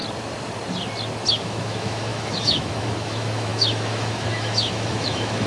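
Ospreys calling: a series of short, high, downward-slurred chirps, often in twos, over wind noise on the microphone and a steady low hum.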